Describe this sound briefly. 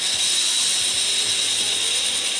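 Arc welding.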